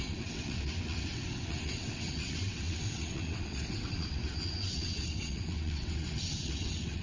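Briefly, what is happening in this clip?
Railroad tank cars of a freight train rolling past close by: a steady rumble of steel wheels on rail with irregular clicks and clanks from the wheels and couplers.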